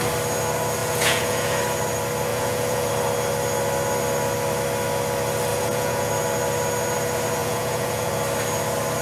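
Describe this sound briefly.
A steady hum with constant hiss and a few held tones, unchanging throughout.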